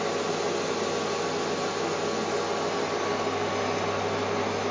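MPP Solar MPI 10K hybrid inverter running under heavy load: a steady low hum beneath an even, fan-like whir.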